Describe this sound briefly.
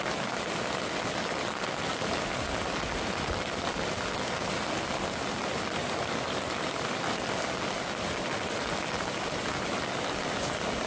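Steady rain falling, with a few sharp knocks standing out now and then.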